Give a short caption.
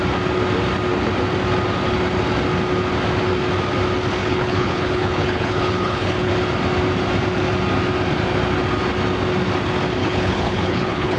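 Cat 345D L hydraulic excavator's diesel engine running steadily under load while it digs, with a constant whine over the engine noise.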